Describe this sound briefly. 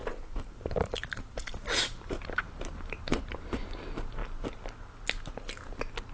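Close-miked chewing and mouth sounds of a person eating soft chocolate mousse cake with jam, with many scattered sharp clicks.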